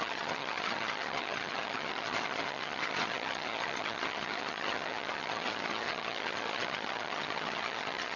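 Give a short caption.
Water of a small forest spring trickling and splashing down over rocks, a steady, even sound.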